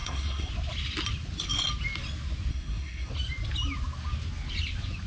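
A metal spoon clinking a few times against a bowl, with the small sounds of someone eating soup, and birds chirping in the background over a steady low rumble.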